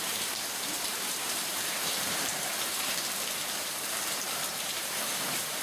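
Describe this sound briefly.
Steady rain falling on paving and garden, an even hiss.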